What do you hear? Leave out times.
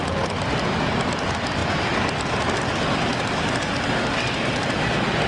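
Model train cars rolling past close by on the layout track: a steady rumble and rattle of wheels on rail, with faint clicking.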